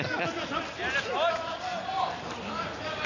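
Speech only: a man's voice trailing off at the start, then fainter voices over the low background noise of the ground.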